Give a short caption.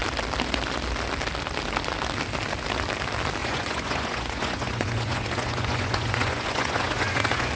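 Steady rain falling on grass and floodwater, an even hiss of drops, with a low rumble underneath.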